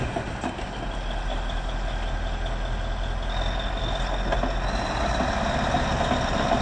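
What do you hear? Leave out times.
Caterpillar D9N crawler dozer's Cat 3408 V8 diesel engine running steadily, with a thin high whine that fades in and out over the engine note.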